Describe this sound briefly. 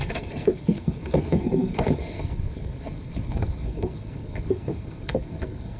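Scattered knocks, clicks and rustling as a bass is reeled in and lifted aboard a bass boat, over a faint steady wash of wind and water.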